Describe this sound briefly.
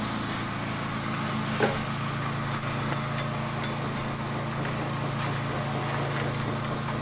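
A motor engine running steadily with a low, even hum.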